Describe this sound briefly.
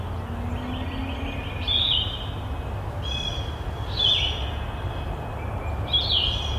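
Wild turkey gobbling.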